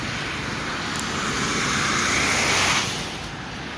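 Traffic on a busy road: a low engine hum from motorcycles and minibuses, with a rushing swell of passing-vehicle noise that builds about a second in and cuts off sharply about three seconds in.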